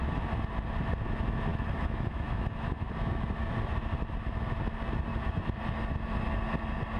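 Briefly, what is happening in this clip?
Honda CB-1's inline-four engine running at a steady cruise while riding, with a low wind rumble over the microphone.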